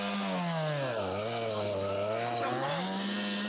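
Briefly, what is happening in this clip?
Stihl MS170 two-stroke chainsaw being started cold: scattered noises.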